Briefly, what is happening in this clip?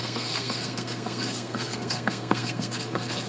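Wooden pencil writing on a paper worksheet: a run of short, quick scratching strokes of graphite on paper, faint.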